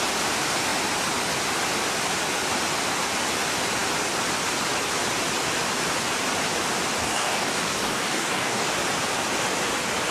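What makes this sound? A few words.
water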